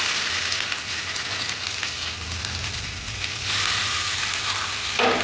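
Hot oil sizzling and crackling in a nonstick frying pan as egg and boiled-potato patties are laid in to shallow-fry. The hiss swells just after a patty goes in, once near the start and again about three seconds in, with a brief louder sound near the end.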